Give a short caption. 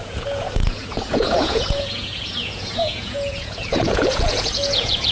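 Water splashing as a hooked carp thrashes at the surface while it is drawn into the landing net.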